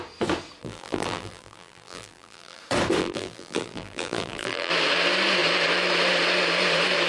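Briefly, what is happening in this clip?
Hard plastic clicks and knocks as a NutriBullet's blade base is screwed onto the cup and the cup is seated on the motor base.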